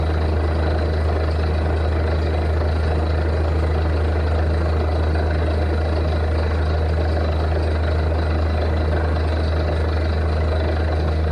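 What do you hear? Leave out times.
Truck-mounted borewell drilling rig's diesel engine running steadily, a loud, constant low drone with no let-up.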